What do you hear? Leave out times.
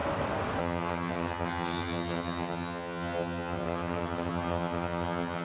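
Big Schlüter tractor diesel engines working hard under load as they pull disc harrows through the soil: a loud, steady, dense engine noise.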